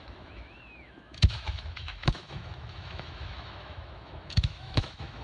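Aerial firework shells bursting in a display: a sharp bang about one and a half seconds in, another just under a second later, then a quick pair and a fourth bang near the end.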